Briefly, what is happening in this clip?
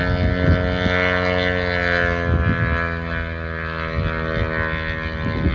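Light propeller aircraft's piston engine running at high power as the plane takes off and climbs away.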